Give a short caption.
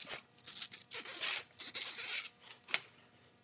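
Utility knife blade dragged along the edge of window-screen mesh at the spline channel, cutting off the excess screen: a run of short, irregular scratchy strokes with a few sharp clicks in between.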